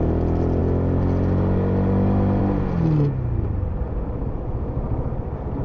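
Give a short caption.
Motorcycle engine running steadily under way, with wind rush on the microphone.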